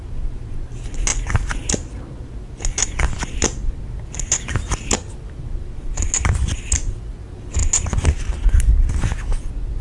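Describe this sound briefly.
Close-miked wet mouth sounds: lip smacks and clicks from glossed lips.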